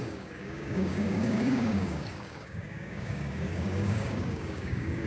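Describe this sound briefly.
A 4x4 SUV's engine revved over and over in low-range 4L while the vehicle is stuck in mud.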